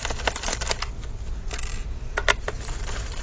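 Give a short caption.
A small Phillips screwdriver unscrewing laptop bottom-cover screws: irregular light clicks, ticks and scrapes of the bit in the screw heads, with small taps as screws and the tool are handled. A steady low hum sits underneath.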